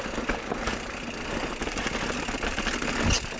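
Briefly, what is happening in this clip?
Riding noise from a mountain bike on a trail.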